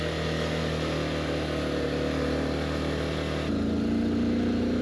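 Motorcycle engine running steadily under load on a steep uphill climb, picked up by a helmet-mounted microphone. Its note changes abruptly to a higher pitch about two-thirds of the way through.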